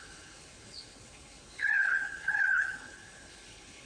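A single two-part bird call about two seconds in, standing out over near silence and a few faint, high distant bird chirps.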